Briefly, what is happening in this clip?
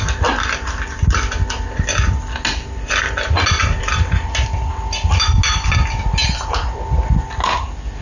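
A Yorkshire terrier eating from a stainless steel bowl: irregular clinks and clicks as its mouth and the food knock against the metal bowl.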